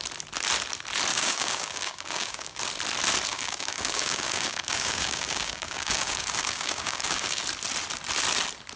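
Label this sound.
plastic bag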